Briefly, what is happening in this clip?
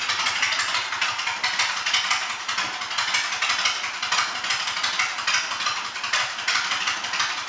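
2007 Honda Shadow Spirit 750's V-twin engine idling steadily through aftermarket exhaust pipes.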